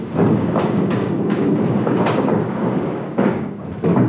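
Metal-framed stacking chairs dragged and knocked about on a wooden stage floor, with footsteps: a continuous scraping rumble broken by several knocks, easing off a little before the end.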